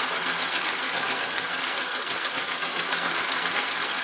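Singer 66 treadle sewing machine running steadily at speed during free-motion quilting, a fast, even rhythm of stitches.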